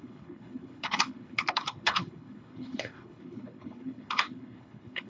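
Computer keyboard being typed on, faint keystrokes in short uneven runs of a few keys with pauses between them.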